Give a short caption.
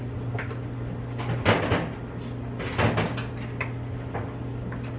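Plastic shopping bag rustling as laundry bottles and containers are lifted out and set down on a washer lid and shelf.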